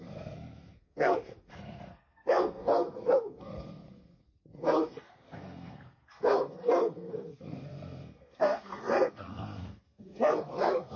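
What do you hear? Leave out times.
A dog barking and growling over and over in short, loud bursts as it attacks a snake.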